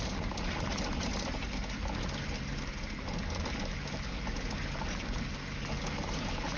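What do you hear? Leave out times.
Jeep Wrangler engine running at low speed as it crawls along a rough dirt track, its pitch wandering slightly, with frequent knocks and rattles from the bumpy ground.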